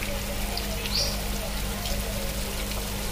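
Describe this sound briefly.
Hot oil sizzling steadily with many small scattered crackles as battered pakoras deep-fry.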